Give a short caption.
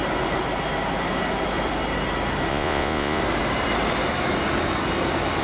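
Pair of Class 57 diesel locomotives, EMD two-stroke V12 engines running, moving slowly along the platform.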